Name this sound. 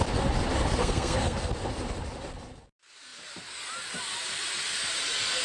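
steam train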